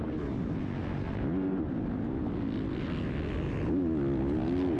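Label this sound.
motorcycle engine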